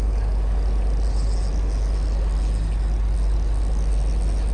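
Steady low rumble of wind buffeting the camera microphone, with no clear sound from the fishing itself.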